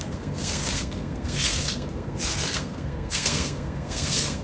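Grass broom bristles brushing across a rough plaster wall in repeated swishing strokes, about one a second, sweeping off loose flakes and dust from a damp-damaged wall.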